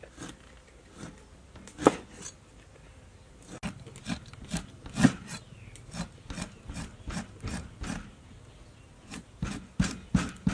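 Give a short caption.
Meat cleaver chopping eels into chunks on a round wooden chopping board.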